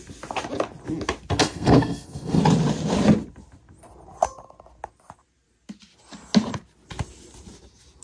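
Plastic Igloo Playmate cooler being opened and its contents handled: a cluster of knocks and thunks with rustling of cables, then a few separate sharp clicks and taps.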